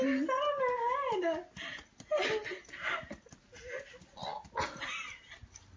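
A dog whining in a high, wavering pitch for the first second or so, followed by quieter short whines and scattered clicks, with one sharp click near the five-second mark.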